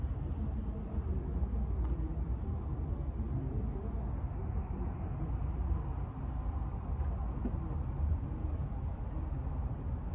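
An SUV's engine running as it drives slowly across a parking lot and pulls up, over a steady low rumble.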